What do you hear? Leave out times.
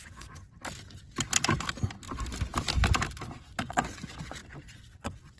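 Plastic blower motor assembly being handled and fitted back into its housing under the dashboard: irregular clicks, knocks and light rattling.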